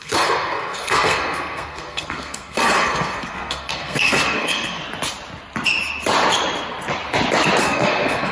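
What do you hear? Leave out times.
Tennis balls struck by rackets and bouncing on an indoor hard court during a rally.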